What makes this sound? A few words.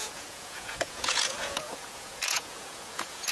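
clicks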